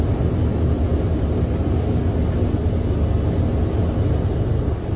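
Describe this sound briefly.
International semi tractor's MaxxForce 13 diesel engine running steadily, heard from inside the cab as the truck creeps around at low speed.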